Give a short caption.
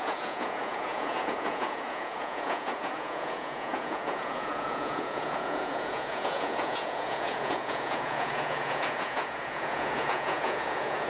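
ScotRail Class 156 Sprinter diesel multiple unit running at speed, heard from inside the carriage: steady wheel-and-rail noise with frequent short clicks from the wheels crossing rail joints.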